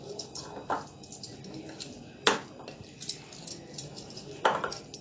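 Metal spoon stirring thick semolina-and-curd batter in a bowl: irregular scraping and light clinks, with sharper knocks against the bowl about a second in, midway (the loudest) and near the end.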